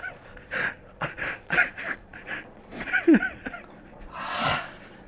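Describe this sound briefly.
Stifled, wheezing laughter: short breathy giggles and gasps in bursts.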